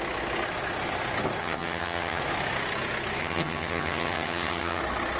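John Deere 4066R compact tractor's diesel engine idling steadily, with a few sharp clicks over it.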